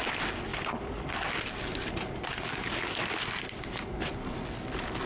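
Crumpled white packing paper crinkling and rustling in several irregular bursts as hands pull it out of a cardboard box.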